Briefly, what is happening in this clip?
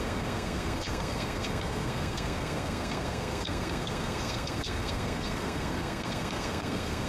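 Tennis rally.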